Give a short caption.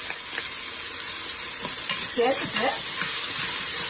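Vegetables sizzling steadily in hot oil in a steel pot.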